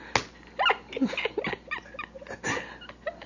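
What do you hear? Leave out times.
A woman laughing and crying at once: short, high squeaky whimpers and breathy gasps with pauses between them.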